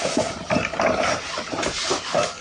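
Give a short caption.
Scattered light knocks, clicks and rustles of movement in a room.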